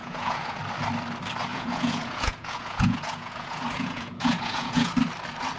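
Twin-shaft shredder's steel cutter discs crunching and grinding a hard plastic toy, with repeated sharp cracks of the plastic breaking and a low thud about three seconds in.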